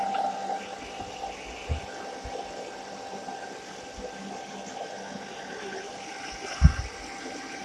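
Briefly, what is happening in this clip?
Hair dryer running steadily on a guinea pig's fur, a steady whine over a rush of air, with a few low thuds scattered through.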